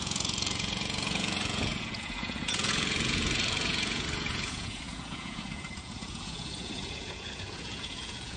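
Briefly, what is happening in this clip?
Monster Moto 80cc mini bike's small single-cylinder four-stroke engine running as the bike is ridden along the street.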